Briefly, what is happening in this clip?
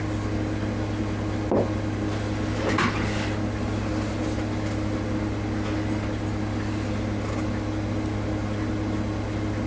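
Steady low mechanical hum, like a fan or appliance running in a small room.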